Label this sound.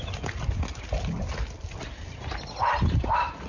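horse hooves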